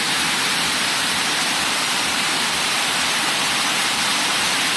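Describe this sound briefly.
Heavy rain pouring down in a thunderstorm downpour, a steady, even hiss.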